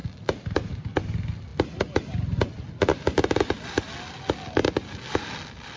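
Fireworks display: a rapid, irregular string of sharp bangs and crackles from aerial shells bursting, thickest about three and five seconds in.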